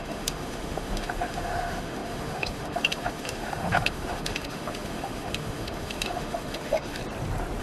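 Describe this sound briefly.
Underwater ambience picked up through a speargun-mounted camera's housing.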